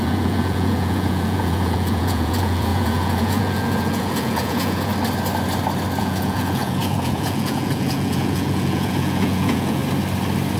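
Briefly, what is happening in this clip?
Kubota DC-70 rice combine harvester's diesel engine running steadily while it cuts rice at close range.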